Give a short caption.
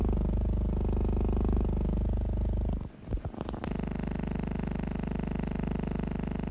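Steady low hum of stacked, unchanging tones: the background noise of an old optical film soundtrack.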